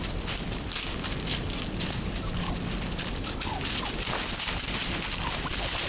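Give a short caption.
A flock of Osceola wild turkeys feeding on scattered corn in dry leaf litter: short calls now and then over steady scratching, pecking and rustling in the leaves.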